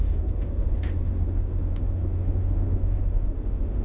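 Steady low rumble of a car on the move, engine and road noise heard inside the cabin, with a couple of faint clicks.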